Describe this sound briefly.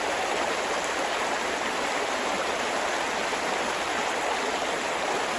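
Flowing stream water, a steady even rush with no change throughout.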